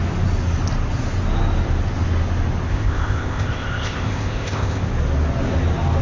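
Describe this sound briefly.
Steady low background hum under a faint rustle of a cardboard phone box and its outer sleeve being handled and slid apart.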